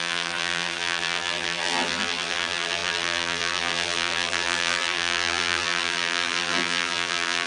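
Nissan Y60 Safari's diesel engine idling steadily.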